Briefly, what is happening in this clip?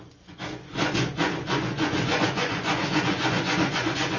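Small hand rasp (a 'wood eater' rasping file) scraping the edge of a wooden board in rapid back-and-forth strokes, shaping its outline by hand.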